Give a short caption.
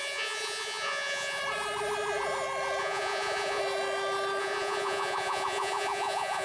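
Several fire engine sirens sounding together.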